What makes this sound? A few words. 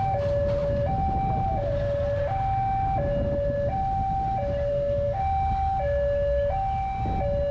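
crossing alarm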